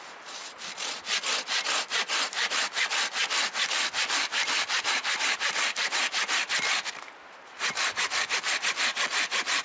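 Silky Big Boy 2000 folding hand saw cutting through a dead log in rapid back-and-forth strokes, a brand-new blade on its first cut. The sawing stops briefly about six and a half seconds in, resumes, and ends with a sharp crack near the end.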